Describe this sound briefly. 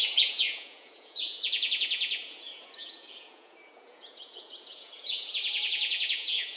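Young songbirds begging for food.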